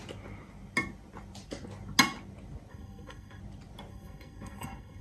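Chopsticks clicking against a plate while picking at a roasted tuna collar: two sharp clicks about a second apart, the second louder, with a few faint ticks between.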